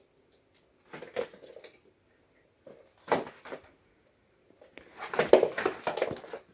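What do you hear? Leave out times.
Oriental kittens scampering and scuffling at play, their claws scrabbling on a doormat and curtain fabric.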